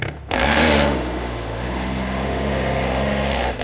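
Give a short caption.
Sport ATV engines revving hard at full throttle while climbing a steep dirt hill.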